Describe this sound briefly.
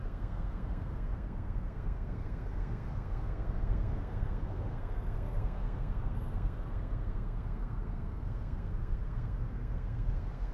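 Steady road and engine rumble heard from inside a moving car.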